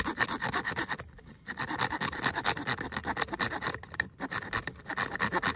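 Leatherman Surge multitool's metal-cutting saw blade sawing through a black plastic pipe in rapid back-and-forth strokes, with a short pause a little over a second in.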